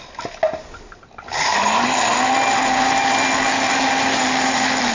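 Spindle drink mixer flash-blending a cocktail with crushed and cracked ice in its metal cup. A few light clicks, then about a second and a half in the motor starts, rising slightly in pitch as it spins up. It runs steadily for about three and a half seconds and cuts off abruptly just before the end.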